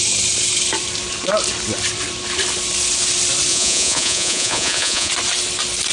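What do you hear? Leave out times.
Garden hose spraying water, washing debris out of a pool filter trap.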